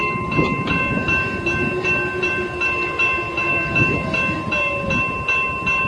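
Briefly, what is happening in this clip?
Distant diesel freight train approaching: a low, uneven rumble.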